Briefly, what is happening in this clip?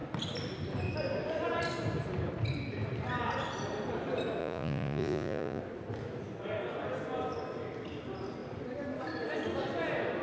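Futsal game in a sports hall: a ball being kicked and bouncing on the wooden floor in scattered sharp knocks, with players calling out, all echoing in the large hall.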